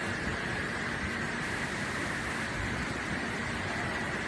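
Steady hissing machine noise from a running YAG laser welding machine, even throughout with no clear pulse or rhythm.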